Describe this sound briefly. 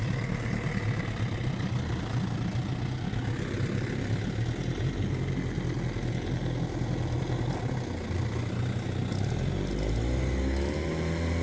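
1964 Johnson 9.5 hp short-shaft two-stroke outboard motor running warm in a test tank with its cowling off.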